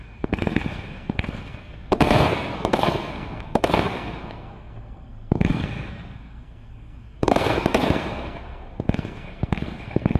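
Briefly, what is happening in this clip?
A 24-shot, 200 g consumer firework cake (Brothers 'Red White and Blue Salute') firing its shots one after another.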